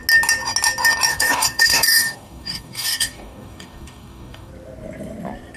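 A ceramic mug and stainless steel dishes clink and rattle as the mug is pulled out of a steel dish rack. The clatter is dense with ringing metallic clinks, loudest about one and a half seconds in, and a few lighter clinks come about a second later.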